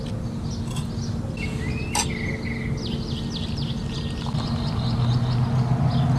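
Birds chirping over a steady low background hum. A sharp click comes a little over one and a half seconds in.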